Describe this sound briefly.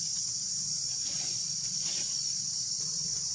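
Steady high-pitched insect chorus that never lets up, over a faint low hum.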